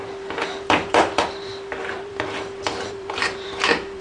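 A spoon stirring cake batter in a bowl, with short irregular scrapes and taps of the spoon against the bowl's side.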